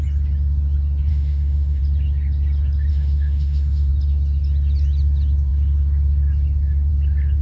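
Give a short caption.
Birds calling and chirping in dry scrub.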